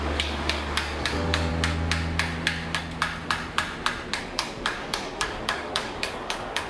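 Hand hammer striking a red-hot steel plate laid on a wooden stump, a rapid even run of blows at about four a second, shaping the hot metal.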